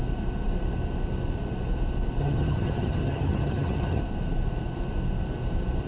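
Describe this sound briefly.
Graphite No. 2 pencil shading dark on paper in repeated back-and-forth strokes: a continuous rubbing noise that swells and dips with the strokes, over a low rumble and a faint steady high whine.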